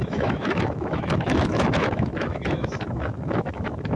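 Wind buffeting the microphone: a rough, uneven rumble with many small crackles.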